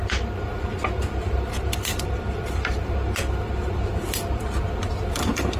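Handling noise from a plastic pry card and a tablet under gloved hands: about eight sharp, irregularly spaced clicks and taps, the loudest just after the start, over a low steady hum.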